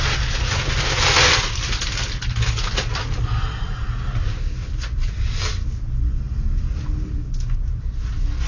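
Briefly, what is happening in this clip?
Crinkling and rustling of clothing packaging and fabric as a black tank top is handled and taken out of a multipack.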